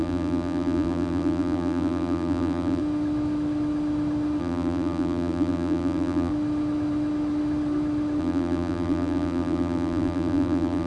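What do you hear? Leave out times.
A steady hum at one constant pitch, with fainter overtones, over an even background hiss.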